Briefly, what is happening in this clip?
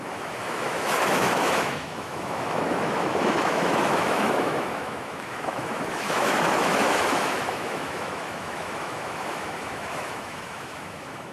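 Ocean waves washing in and breaking, rising and falling in turn, with several louder crashes among the swells.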